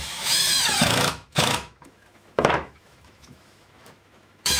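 Cordless drill-driver driving screws in short trigger pulls. A run of just over a second whose pitch drops as the motor winds down, two brief bursts, then another run starting near the end.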